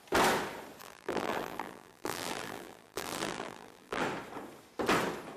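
Soldiers' boots stamping in unison on a wooden walkway in slow march step: seven heavy thuds about one a second, each with a short echoing tail.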